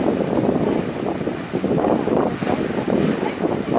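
Grand Geyser erupting: a loud, steady rushing of water jetting up and splashing back down into its pool.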